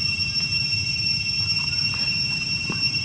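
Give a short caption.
Steady high-pitched ringing of a night insect chorus at several pitches, unbroken, over a low steady rumble, with a few faint clicks.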